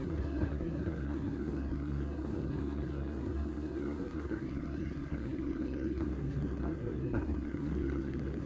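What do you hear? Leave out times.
ATV engine running at a steady pitch as the quad is ridden at an even speed.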